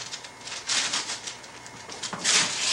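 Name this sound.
paper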